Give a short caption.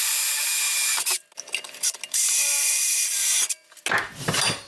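Metalworking with hand tools at a bench vise: scrap metal parts clink and knock against the vise and tools.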